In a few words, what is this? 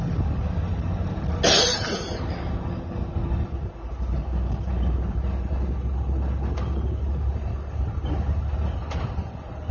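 bus turn signal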